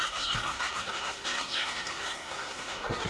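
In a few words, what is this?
dog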